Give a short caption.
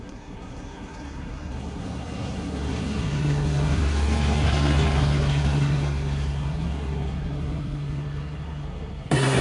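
A truck driving past, its engine and tyre noise swelling to a peak and fading away.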